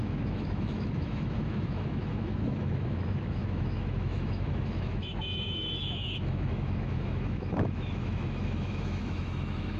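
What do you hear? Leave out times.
Steady engine and road noise heard from inside a moving vehicle in traffic, with horns honking.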